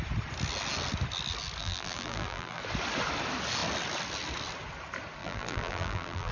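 Wind buffeting the microphone, with uneven low rumbles, over small waves washing on a shallow sandy shore.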